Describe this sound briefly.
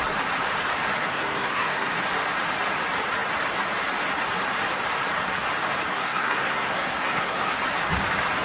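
Steady rain falling, an even hiss of drops throughout.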